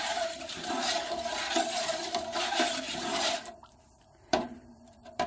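Liquid sauce sloshing and swirling in a large pot as it is stirred to dissolve the shrimp paste. The sloshing stops about three seconds in, and two sharp knocks follow.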